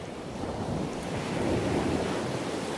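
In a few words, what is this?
ocean waves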